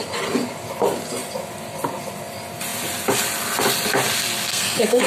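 A spatula stirring and scraping a thick khoya mixture of milk, milk powder and ghee in a metal kadai. From about three seconds in, a steady sizzle of ghee joins several sharp scrapes, as the mass cooks down and dries.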